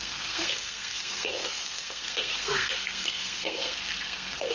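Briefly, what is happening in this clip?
Thinly sliced chicken sizzling in a hot wok over a gas flame while a ladle stirs it, with scattered sharp clicks of the ladle against the wok.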